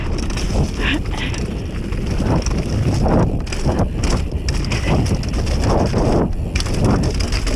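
Mountain bike descending a rough dirt and mud trail at speed: wind buffeting the microphone and tyres rumbling over the ground, with irregular knocks and rattles from the bike as it hits bumps.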